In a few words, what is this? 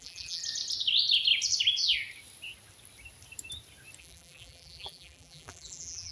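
songbird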